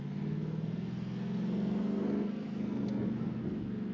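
Dodge Charger Scat Pack's 392 HEMI V8 running under way. Its note rises as the car accelerates, peaking about two and a half seconds in, then drops back to a steadier drone.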